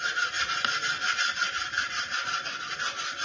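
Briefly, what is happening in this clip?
Kitchen knife cutting a set slab of milk powder burfi, the blade scraping and rasping against the wooden table in repeated strokes.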